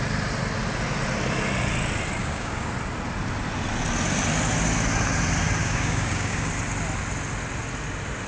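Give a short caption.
Street ambience with passing road traffic.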